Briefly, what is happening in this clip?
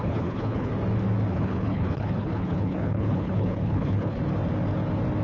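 Steady vehicle engine hum with road and wind noise, heard from a moving vehicle.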